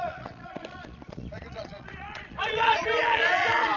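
People's voices calling out and shouting, several at once, swelling much louder a little past halfway into sustained yelling and cheering.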